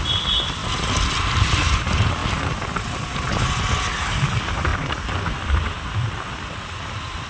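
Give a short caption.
Riding sound on a Honda SP125 motorcycle in town traffic: steady wind and road noise over the engine running.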